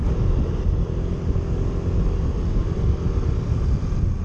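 A vehicle's engine running steadily on the move, a low hum with heavy wind rumble on the microphone.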